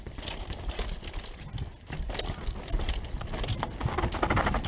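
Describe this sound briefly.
Rockrider 540S mountain bike riding fast down a rough dirt trail: tyres crunching over dirt and small stones.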